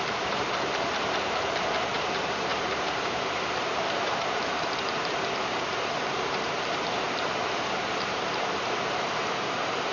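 Steady background hiss with faint ticks, a few a second at first, thinning out after a few seconds.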